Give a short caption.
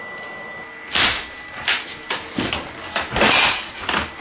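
Wooden kitchen cabinet boxes being handled, knocked and dragged on the floor.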